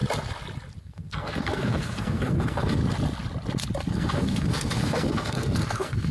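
A hooked red-bellied pacu (rupchand) thrashing at the water's surface, giving repeated splashes, over a steady rumble of wind on the microphone.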